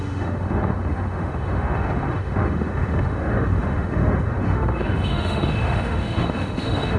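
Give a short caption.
Road traffic from a moving car convoy and motorcycles, with wind buffeting the microphone.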